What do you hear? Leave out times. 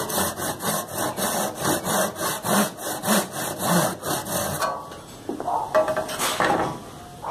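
Bahco Superior 22-inch hard-point hand saw cutting through a wooden block in quick, even push-and-pull strokes.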